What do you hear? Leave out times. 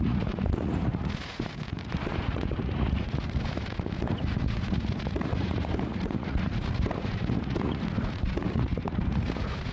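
Many fireworks going off at once: a continuous barrage of bangs and crackles.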